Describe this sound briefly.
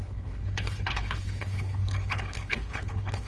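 Socket ratchet clicking in fast, steady runs as a caliper mounting bolt is wound in.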